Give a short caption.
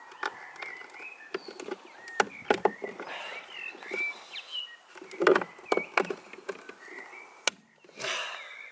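Scattered sharp plastic clicks and knocks from prising the indicator cap off a Ford Fiesta ST wing mirror, its retaining clips being pushed out with a pen.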